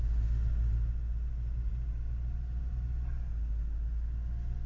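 Steady low rumble of a camper van's engine and road noise, heard inside the cab while driving through town streets.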